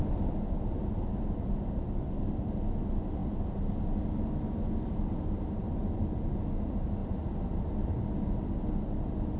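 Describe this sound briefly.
A car being driven: steady engine and road noise, a low drone with a faint steady hum, unchanging throughout.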